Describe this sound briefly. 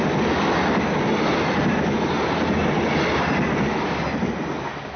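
Passenger coaches rolling past close by, with steady wheel-on-rail noise. After a break, a diesel train passes close and loud.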